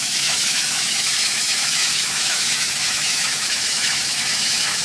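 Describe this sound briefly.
Diamond wire saw, an old slurry wire saw converted to diamond wire, running through granite: a steady, loud hiss over machine running.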